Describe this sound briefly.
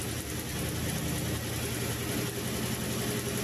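1970 Plymouth Custom Suburban's V8 engine running steadily just after a cold start, newly fitted with a replacement timing chain and with no coolant in it. It runs poorly: "a runner, but not very well."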